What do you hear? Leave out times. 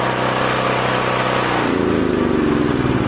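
Generac portable generator's engine, running on propane, runs steadily.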